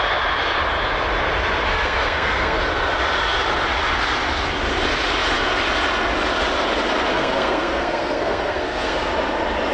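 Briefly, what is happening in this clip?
Jet engines of an Air France Boeing 777-200ER (GE90s) running close by: a loud, steady rush with a faint high whine.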